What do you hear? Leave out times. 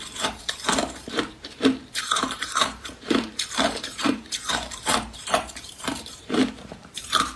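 Hard clear ice being bitten and chewed.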